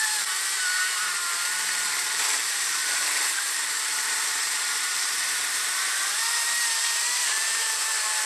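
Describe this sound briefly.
Makita DUC353 36-volt cordless chainsaw cutting through wood, its electric motor whining continuously. The pitch wavers and dips repeatedly as the chain bogs under load. The cut goes slowly and laboriously, the saw a little short of power.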